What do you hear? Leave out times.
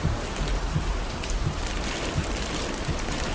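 Torrential rain pelting a car's roof and windshield, heard from inside the car: a dense, steady hiss with many heavy drops knocking on the roof.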